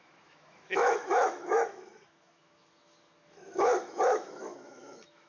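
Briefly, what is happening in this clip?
Pit bull barking in short bursts.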